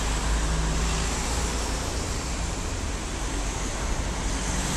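Steady city road-traffic noise: an even rumble with a faint low engine hum in it.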